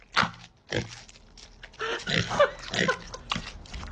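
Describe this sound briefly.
Pig eating watermelon: a run of wet, crunching bites and chewing.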